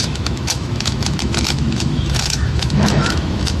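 Plastic 3x3 Rubik's cube being turned by hand: an irregular run of sharp clicks and clacks as the layers are twisted.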